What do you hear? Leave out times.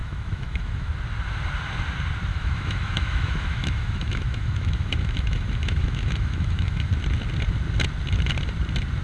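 Wind buffeting over the open cockpit of a 2004 BMW Z4 roadster driven with its top down, a steady low rush mixed with road noise.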